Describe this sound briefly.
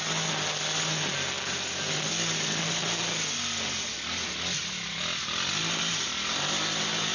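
Ogawa GX35 four-stroke brush cutter engine running at cutting speed while its 2.4 mm nylon line cuts grass. The engine note rises and dips repeatedly as the line takes up load in the grass.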